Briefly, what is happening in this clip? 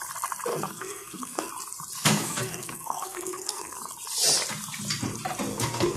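Water running from a kitchen tap, a steady splashing hiss.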